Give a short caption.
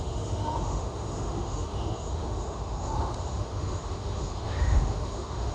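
Outdoor ambience.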